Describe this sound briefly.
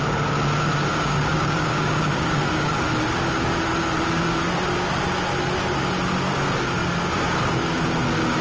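Dirt-track race car's engine running hard at race pace, very loud from inside the cockpit, its pitch rising and falling slowly as the car goes down the straights and through the turns.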